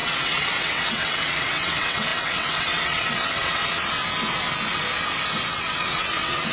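Yamaha R6 inline-four sport bike engine running at steady revs on a motorcycle dynamometer, a loud constant rush with faint steady tones drifting slightly lower in pitch and no rev sweep.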